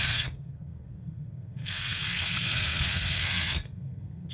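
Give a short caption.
Moorebot Scout robot's small geared drive motors whirring as it drives, heard from on board the robot. The whine stops and starts again several times as the robot is moved and halted.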